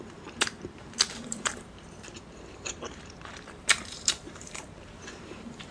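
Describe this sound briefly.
Close-miked chewing of Chinese takeout food: irregular wet smacks and soft crunches from the mouth.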